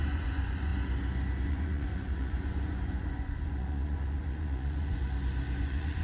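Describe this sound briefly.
Steady, unchanging low drone of a running vehicle engine.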